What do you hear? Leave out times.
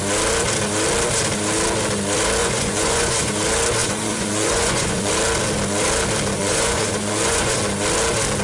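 An engine running steadily at an even speed, with a fast, regular wobble in its tone.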